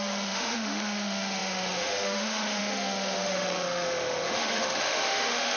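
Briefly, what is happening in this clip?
Racing motorcycle engine heard from an onboard camera, running hard under steady throttle with wind rush over the microphone.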